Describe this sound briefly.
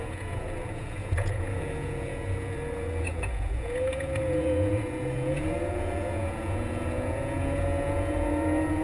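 Kramer 380 compact wheel loader's diesel engine running under load as it pushes snow with its V-plow, the engine pitch rising and falling with the throttle.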